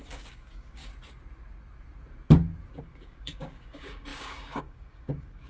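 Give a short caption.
A sealed trading card box being handled and opened: several knocks of cardboard against the table.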